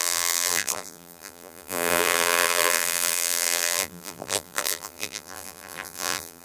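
Hand saw cutting through timber in two spells of sawing, the second longer, then a few light knocks and scrapes of wood.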